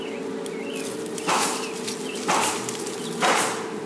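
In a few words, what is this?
leaf litter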